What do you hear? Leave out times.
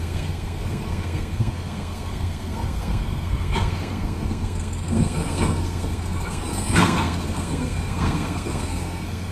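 Diesel engine of a heavily loaded Mitsubishi Canter dump truck running steadily under load as it crawls through a river.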